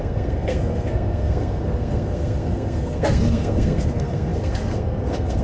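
Steady low rumble of a moving city bus heard from inside the cabin, engine and road noise together, with a brief louder rush about halfway through.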